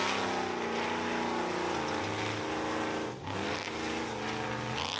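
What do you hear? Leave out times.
Off-road race truck engines revving hard and running at high speed on a dirt track, the pitch climbing and dropping again and again as the throttle opens and closes.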